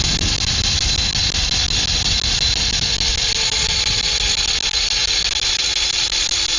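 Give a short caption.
Zip line trolley pulleys running along a steel cable at speed: a loud steady whir with a high whine and a lower tone that slowly drops in pitch as the rider slows, mixed with wind rush on the microphone.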